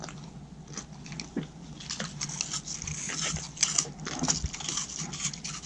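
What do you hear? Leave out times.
Two Pembroke Welsh corgis crunching and chewing pieces of raw apple.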